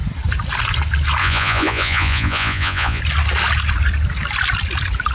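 Hands working in shallow muddy water and wet grass, with many small irregular splashes, drips and trickles, over a steady low rumble.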